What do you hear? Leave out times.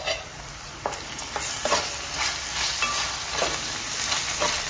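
Steel spoon stirring and scraping onions, green chillies and ginger-garlic paste in a non-stick pan, the mix sizzling in hot oil.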